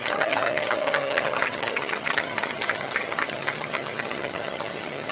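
A few people clapping, scattered hand claps starting about half a second in and thinning out over the next few seconds, over a steady rushing background noise. As the clapping starts, a voice calls out one long note that falls away.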